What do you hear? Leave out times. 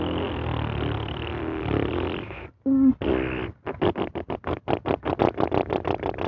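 A person making truck engine noises with the mouth.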